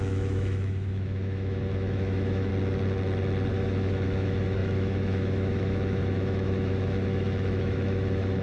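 Paramotor engine and propeller running steadily in flight, an even drone with a hiss of rushing air over it. Its lowest tone drops away about eight and a half seconds in.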